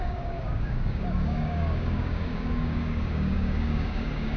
Sec., Zhongshan N. Rd., Zhongshan Dist. - in the Park
in the Park, Binaural recordings, Zoom H4n+ Soundman OKM II
6 February, ~13:00